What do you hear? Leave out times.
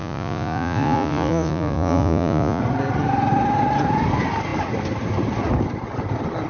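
Motorcycle engine running while the bike is ridden along a dirt road, its note rising and falling with the throttle.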